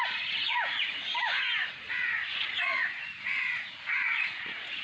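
A large herd of goats bleating as they walk: short, arched calls from many animals overlapping, about two a second.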